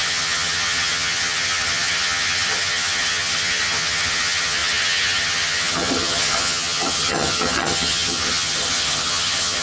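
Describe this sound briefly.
Pork loin sizzling steadily in olive oil in a pan as it browns.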